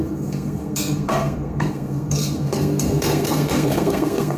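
Wire whisk beating cake batter in a stainless steel bowl, the wires clinking and scraping against the metal in uneven strokes.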